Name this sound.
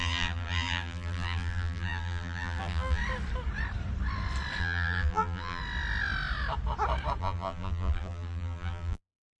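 waterfowl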